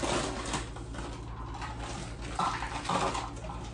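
Spoon scraping and pressing softened butter against a glass mixing bowl, with a few sharp clinks of the utensil on the glass around the middle and near the end.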